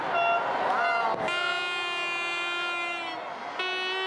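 A horn sounding one steady note for about two seconds, then starting again near the end, over crowd voices and whoops.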